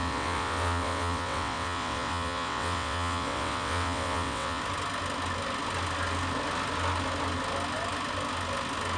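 Small drum mortar mixer running steadily, its motor driving the drum round as it turns over a batch of wet mortar. A low hum wavers in and out throughout.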